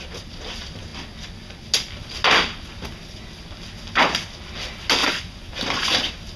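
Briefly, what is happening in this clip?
A rabbit moving about on a hard floor, making irregular short knocks and scuffs, about eight in all.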